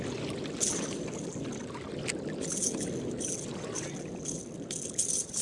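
Choppy lake water lapping against a fishing kayak's hull: a steady wash of water noise with irregular small splashes.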